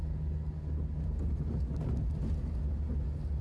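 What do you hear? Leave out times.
Steady low rumble of a car being driven slowly, heard inside the cabin: engine and road noise.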